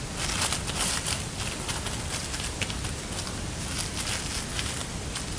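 Plastic wrap crinkling faintly in scattered small crackles as hands press and scrunch it down onto a wet watercolor page.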